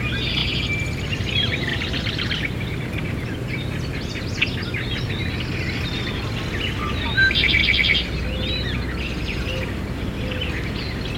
Wharton State Forest, NJ, USA - Penn Swamp Dawn
Two brief, joined recordings of a single dawnchorus at Penn Swamp located deep off the beaten track in Wharton State Forest. (Fostex FR2-LE; AT3032)
1 May, 05:30